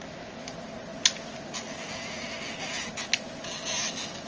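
Zoom lens motor of a Sony Cyber-shot DSC-W50 compact camera, a faint whirring in short spells with a few sharp clicks, as the lens zooms in and out. The lens is noisy and sluggish from heavy use.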